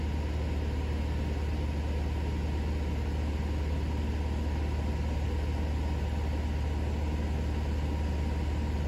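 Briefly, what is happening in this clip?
Cabin noise of a Piper Cherokee Six in cruise flight: its six-cylinder Lycoming engine and propeller make a loud, steady low drone, with a few steady tones riding on it.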